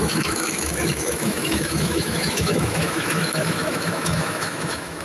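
Märklin model freight train with an E 41 electric locomotive running past: the locomotive's motor whirring and the wagons' wheels clicking and rattling over the track, fading away near the end.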